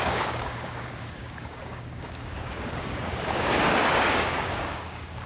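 Small waves lapping and washing onto a sandy beach, swelling to a louder wash about three and a half seconds in.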